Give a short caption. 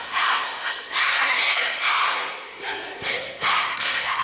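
Cheerleading squad shouting a cheer in unison, long drawn-out words broken by sharp claps and stomps, with the crowd cheering.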